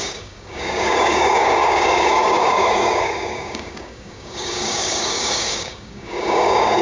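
A man breathing slowly and deeply: a long breath, a shorter, softer one, then another long one near the end.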